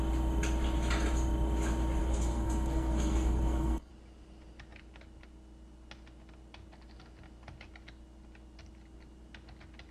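A steady hum with a few faint ticks, which cuts off suddenly about four seconds in. After that, quiet, faint clicks of a computer keyboard being typed on, one key at a time.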